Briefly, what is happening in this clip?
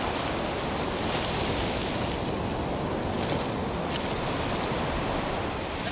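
Shallow surf breaking and washing up over sand.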